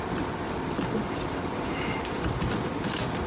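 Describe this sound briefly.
A few faint clicks and light taps of plastic and circuit board as the Hioki DT4282 multimeter's board and housing are handled and worked apart.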